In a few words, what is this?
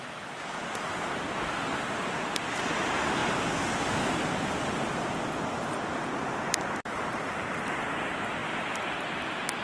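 water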